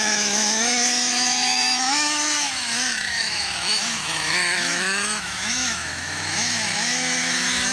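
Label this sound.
RC car engine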